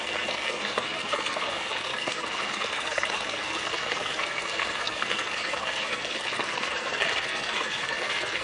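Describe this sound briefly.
Steady trickling and splashing of muddy water in a flooded burrow, stirred where a young crocodile lies.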